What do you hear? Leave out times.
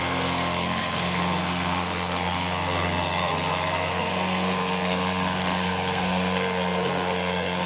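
Minneapolis-Moline U tractor's four-cylinder engine running under full load while pulling a sled.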